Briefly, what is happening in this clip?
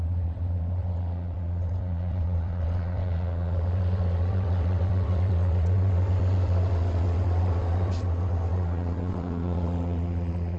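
MBTA commuter rail diesel locomotive approaching with a steady low engine drone, growing louder as it nears and passes.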